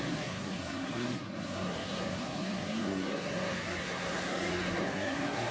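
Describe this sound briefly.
Car engine revving hard and held at high revs, its pitch swaying slightly.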